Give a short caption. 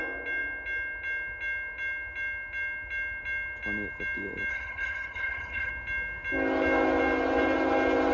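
CN freight locomotive air horn sounding two long blasts.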